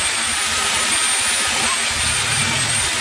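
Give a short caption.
Corded jigsaw cutting through a wooden plank, its motor whine wavering as the blade works the wood.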